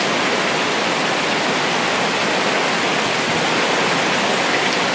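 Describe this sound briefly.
Heavy rain falling in a steady, even hiss that neither builds nor eases.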